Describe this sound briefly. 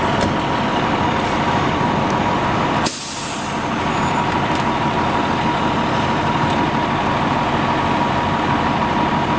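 Fire truck diesel engines running steadily, with a steady high whine over the engine drone.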